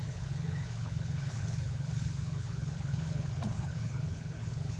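A steady low rumble, with a single sharp click about three and a half seconds in.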